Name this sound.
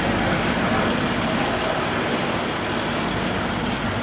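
vehicle noise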